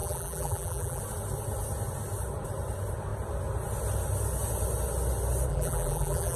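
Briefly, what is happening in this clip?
Iwata gravity-feed spray gun with a 1.3 mm nozzle spraying a mist of compressed air, a steady high hiss that breaks off briefly a few times as the trigger is eased, over a low steady rumble.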